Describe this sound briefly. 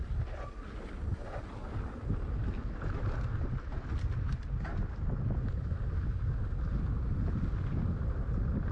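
Wind buffeting the microphone of a mountain bike's on-board camera during a fast descent on loose dirt, with steady tyre noise and frequent short knocks and rattles of the bike over rough ground.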